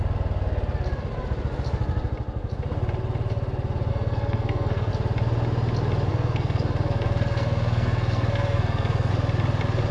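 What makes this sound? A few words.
motorcycle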